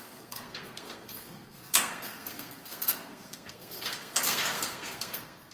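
A sprayer wand hissing in several spurts as antiparasitic solution is sprayed onto a bull's legs and hindquarters. One spurt starts suddenly about one and a half seconds in, and the longest comes about four seconds in.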